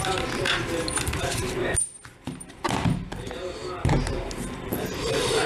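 Small metal lock parts and tools being picked up and handled, clinking and clicking a handful of separate times, the sharpest click about one and a half seconds in: a brass lock cylinder and a metal follower tube.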